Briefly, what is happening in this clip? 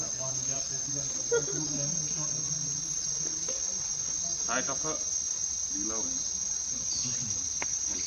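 Insects singing in a steady, high-pitched drone, with faint low voices and a few clicks.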